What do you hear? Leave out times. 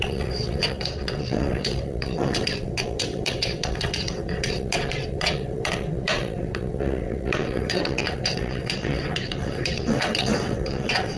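Metal spoon stirring milky coffee in a ceramic cup, clinking against the cup's sides in many quick, irregular ticks.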